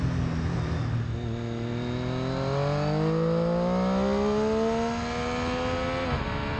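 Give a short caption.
Triumph Street Triple's inline three-cylinder engine heard onboard under wind rush.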